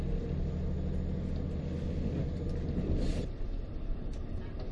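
Running noise inside a KiHa 40 diesel railcar: a steady low engine drone with faint ticks that drops away about three and a half seconds in, together with a brief hiss.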